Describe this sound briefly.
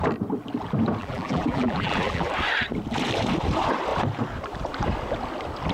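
Wind buffeting the microphone over water sounds around a wooden flat-bottomed river boat (toue), with scattered knocks of rubber boots on the deck planks as the boatman walks along it.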